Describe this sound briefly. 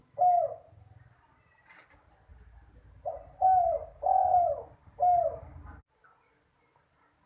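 Spotted dove (derkuku) cooing.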